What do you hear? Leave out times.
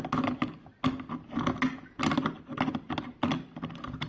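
Hand tools clicking, scraping and knocking against a vacuum cleaner motor's sheet-metal impeller as a screwdriver is wedged in its blades and a wrench works on the nut that holds it, loosening the impeller.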